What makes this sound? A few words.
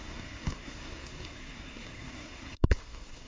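bang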